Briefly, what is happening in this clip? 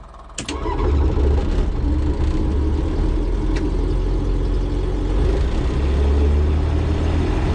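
Single-engine light aircraft's piston engine being started.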